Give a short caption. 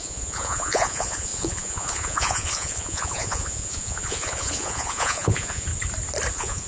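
Kayak paddling on calm water: irregular splashes and trickles as the paddle blades dip and drip, with two sharp knocks.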